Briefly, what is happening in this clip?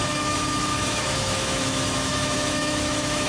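AXYZ 5018 CNC router running a cut through a particleboard panel: a steady loud rushing noise with a spindle whine in several steady tones, the pitch shifting slightly now and then as the head travels.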